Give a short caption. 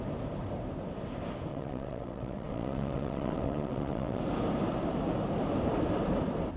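Rough sea with heavy waves breaking and surging against a seawall and rocks: a dense, steady roar of surf.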